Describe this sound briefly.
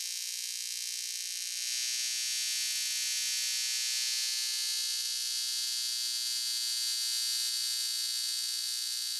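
Heliognosis AR1 VLF receiver turning the electromagnetic noise of nearby houses and street lights into sound.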